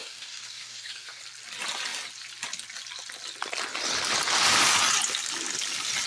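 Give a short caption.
A pot of water with macaroni boiling on the stove: a steady bubbling hiss with small pops and crackles.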